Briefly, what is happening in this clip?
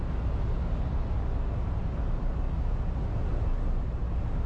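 Cab interior noise of a MAN TGX lorry cruising at motorway speed: a deep, steady rumble of engine and drivetrain with tyre hiss from the wet road.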